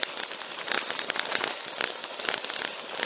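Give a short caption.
Gravel bike tyres rolling fast over a loose gravel road on a descent: a continuous crunch and crackle of small stones, full of quick ticks and rattles.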